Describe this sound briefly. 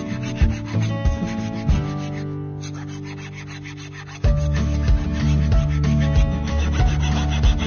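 Flat metal file rasping across the edge of a small piece of wood in repeated back-and-forth strokes.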